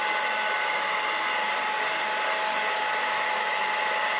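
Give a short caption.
Zimmer hand-held hair dryer running steadily, its motor whine and rushing air aimed at the tin snips' handles.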